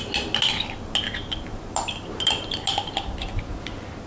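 Scattered light clinks and taps of kitchenware against a stainless steel mixing bowl as creamed horseradish is tipped out of a cup onto cream cheese. The taps come in irregular clusters and thin out towards the end.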